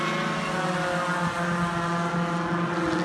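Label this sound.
race truck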